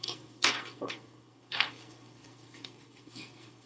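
Scissors cutting through thin cereal-box cardboard: about four short snips in the first two seconds, then faint.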